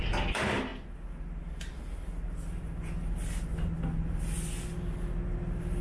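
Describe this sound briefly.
Steady low hum of a ferry's engine.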